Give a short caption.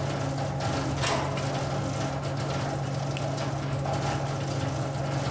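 Seismic shake table running with a transfer switch cabinet mounted on it: a steady low machinery hum under a continuous shaking rattle.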